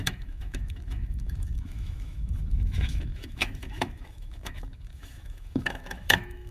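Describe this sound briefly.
A coil of wire-collated nails being loaded into a DeWalt coil siding nailer: scattered small clicks and rattles of the nails and magazine parts.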